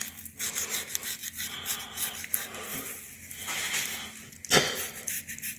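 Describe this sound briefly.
A knife cutting a large blue catfish's fillet away from the rib cage in quick short strokes: a soft, rapid, irregular scraping of blade on flesh and rib bones.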